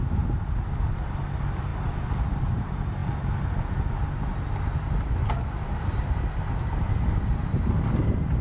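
Wind rush and road noise on the microphone of a road bike being ridden, a steady low rumble, with a single sharp click about five seconds in.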